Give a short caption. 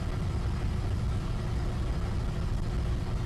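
A loud, steady low rumble with a constant hum tone over it, unchanging throughout.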